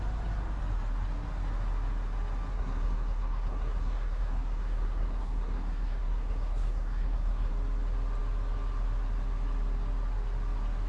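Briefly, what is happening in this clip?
Cement mixer truck's diesel engine running and road noise heard from inside the cab while driving on the freeway.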